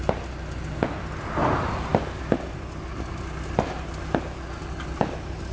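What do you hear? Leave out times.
Hot asphalt mix being discharged from a road maintenance truck's chute onto the pavement.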